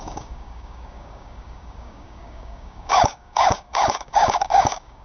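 Airsoft guns firing: a faint short burst just after the start, then five loud short bursts close together about two and a half seconds in.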